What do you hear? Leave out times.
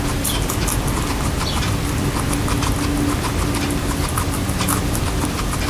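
Guinea pig chewing curly kale.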